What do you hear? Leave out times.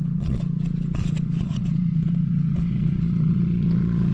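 A steady low motor hum that grows louder.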